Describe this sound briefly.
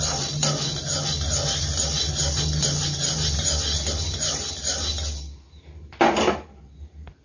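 A spoon stirring sorghum grains around a metal kadai: a steady scraping, rattling rasp of grains and spoon against the pan. It stops abruptly several times.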